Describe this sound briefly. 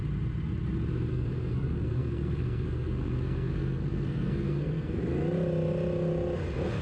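Motorcycle engine running under way.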